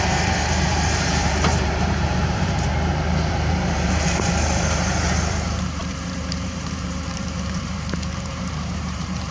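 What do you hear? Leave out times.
Kobelco SK200 hydraulic excavator working.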